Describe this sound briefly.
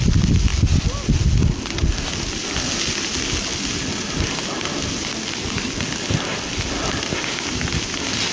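Boots trudging through deep fresh snow, crunching and crackling with each step, under a steady hiss.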